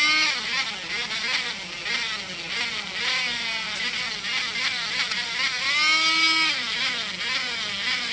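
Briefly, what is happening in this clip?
Handheld rotary tool with a small abrasive wheel grinding and polishing the grimy steel blade of an antique putty knife. Its motor whine dips and rises in pitch as the wheel bears on the metal.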